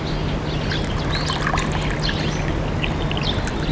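Hot water poured faintly and steadily from a kettle into small glass teapots.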